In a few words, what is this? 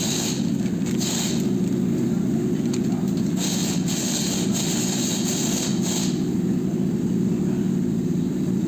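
vehicle engine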